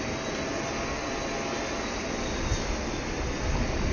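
Steady, distant engine hum across an airfield, with a low wind rumble on the microphone that grows near the end.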